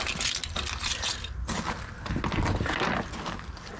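Plastic tarp skirting rustling and crinkling as it is handled, in irregular bursts, with two louder crackles about two and a half and three seconds in.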